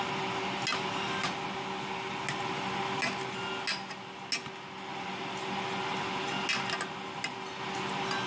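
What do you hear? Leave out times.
A metal spoon stirring a thick chili mix in an enamel pot, clinking and knocking against the pot's rim and sides again and again, and the pot's lid being set on. A steady hum runs underneath.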